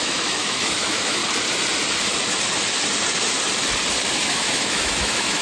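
A clear mountain river rushing over a small waterfall: a steady, even rush of water that grows slightly louder.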